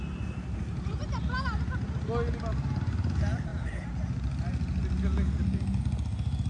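A loud, uneven low rumble, with people's short calls and shouts breaking in over it at intervals.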